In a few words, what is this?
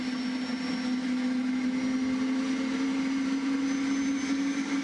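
toy motor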